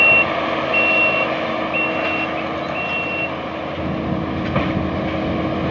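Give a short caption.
Compact track loader's diesel engine running steadily on a demolition site.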